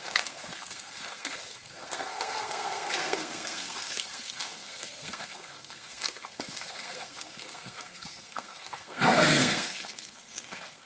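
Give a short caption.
Baby elephants dipping their trunks in a water trough and splashing.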